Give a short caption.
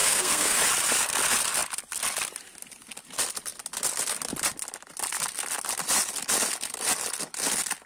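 Plastic creaking and cracking in scattered sharp snaps as a car tyre presses down on a yellow plastic hard hat.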